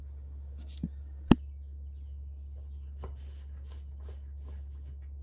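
Light handling sounds of a cloth cover being fitted over a glass jar and held on with its ring band: a soft tap about a second in, one sharp click about one and a half seconds in, then faint rustling and small taps. A low steady hum runs underneath.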